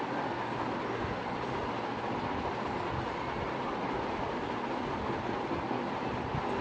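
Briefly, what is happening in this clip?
Steady, even rushing noise with no breaks or rhythm.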